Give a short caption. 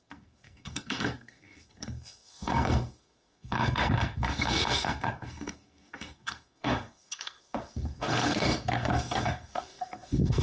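Scattered knocks, clicks and rubbing as a Partner 410 chainsaw's plastic housing and hand tools are handled on a workbench during disassembly.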